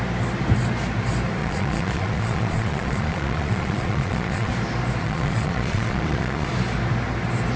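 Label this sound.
pencil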